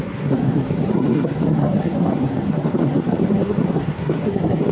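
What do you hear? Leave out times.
Engine and road noise of a vehicle driving along, with wind gusting on the microphone.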